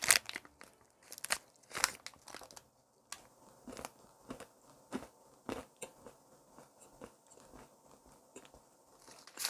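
Biting into and chewing a sugar-dusted stollen financier studded with nuts: irregular sharp crunches as the nuts crack between the teeth. Near the end the paper wrapper rustles.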